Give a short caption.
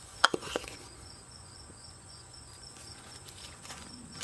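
Crickets chirping steadily in a pulsing high trill.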